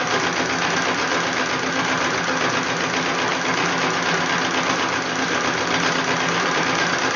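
Singer 66 treadle sewing machine stitching steadily without a pause, a fast, even chatter of the needle and shuttle mechanism as a quilt is free-motion quilted under the foot.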